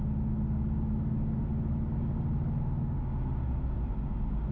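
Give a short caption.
Car running along a road at a steady pace, with a constant engine hum and tyre and road noise.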